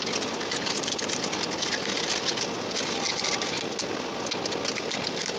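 Foil-backed gum wrapper crinkling faintly as fingers fold and crease it: an irregular scatter of small crackles and ticks.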